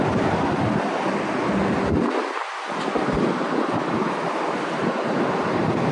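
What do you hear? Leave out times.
Wind blowing across the microphone in gusts.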